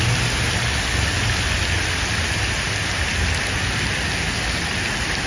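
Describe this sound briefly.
Fountain water splashing steadily from the pool's jets and spilling over the basin edge.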